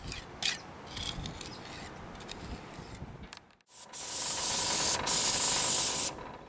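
A trowel scrapes and rubs flexible pointing compound along concrete ridge capping tiles, with scattered small clicks. About three and a half seconds in this gives way to the loud, steady hiss of a spray wand spraying sealant onto the concrete roof tiles for a couple of seconds before it stops.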